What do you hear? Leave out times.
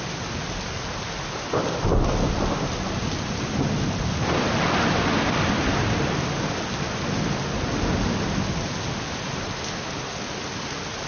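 Steady rain with thunder rolling in several times.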